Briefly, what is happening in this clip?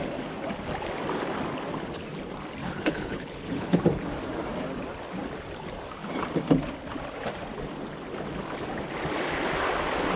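Water rushing and splashing along the hull of a National 18 sailing dinghy moving under spinnaker, with wind buffeting the microphone.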